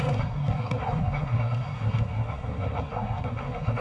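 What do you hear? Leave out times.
Doosan Solar 255 LC-V excavator's diesel engine running steadily under load.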